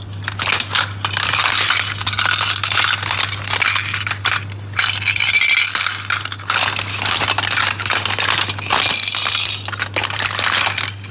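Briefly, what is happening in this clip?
Hard plastic toy containers clicking, clattering and rattling against one another as they are picked up and rummaged through.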